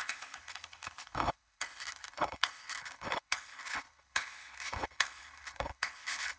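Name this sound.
ping-pong ball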